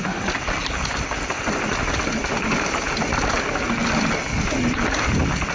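Mountain bike ridden down a trail: wind buffeting the camera microphone, tyres rolling over the ground and the bike rattling and knocking over bumps.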